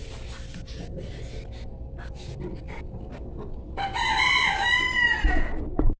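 A rooster crows once, a long call starting about four seconds in that holds its pitch and then falls away, and is cut off abruptly just before the end. Before it there is only soft rustling with a few light clicks over a faint steady hum.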